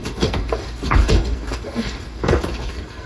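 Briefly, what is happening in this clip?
Irregular sharp cracks and knocks as pieces of a wall panel beside a bathtub are broken and pulled away by hand during demolition.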